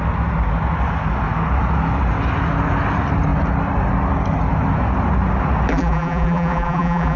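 Steady rumble of highway traffic, with one sharp click about six seconds in.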